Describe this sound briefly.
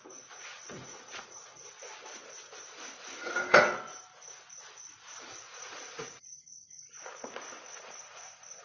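Crickets chirping steadily, with a knife cutting and hands working a split jackfruit on a concrete floor. Two sharp knocks stand out.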